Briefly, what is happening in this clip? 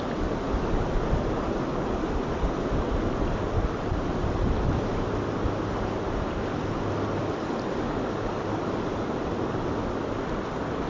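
Steady rush of water running over a shallow, fast river riffle.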